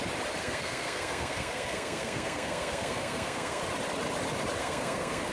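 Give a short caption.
Ocean surf breaking and washing up a sandy beach.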